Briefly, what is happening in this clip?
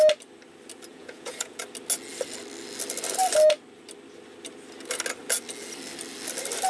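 Hubert Herr cuckoo clock movement running: short bursts of mechanical whirring and clicking, with brief tonal notes, repeated at irregular intervals over a steady hum.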